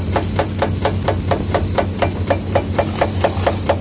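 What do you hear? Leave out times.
Diesel engine running at a steady speed.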